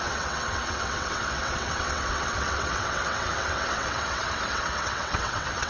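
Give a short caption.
CRG 270cc rental kart engine running on track, heard onboard, its pitch rising and falling with speed.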